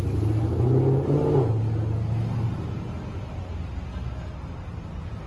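A car engine accelerating along the street with a deep rumble that rises slightly in pitch, then fades after about three seconds as the car moves away.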